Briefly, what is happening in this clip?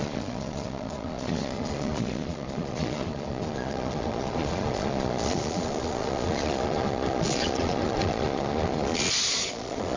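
Diesel locomotive running as it creeps closer at low speed.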